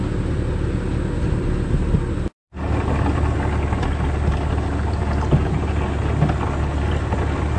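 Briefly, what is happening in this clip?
A steady low rumble with occasional light clinks of small metal carburetor parts being handled and set into an ultrasonic cleaner.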